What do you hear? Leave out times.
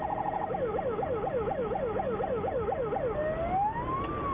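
Police car siren cycling through its tones: a fast warble.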